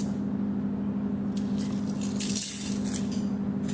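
Gold-plated necklaces being handled on a cloth: faint clinks and rustles of the metal pieces, with a louder rustle about two and a half seconds in, over a steady low hum.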